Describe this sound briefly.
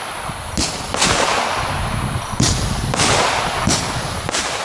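Small 16-shot consumer fireworks multishot cake firing shot after shot.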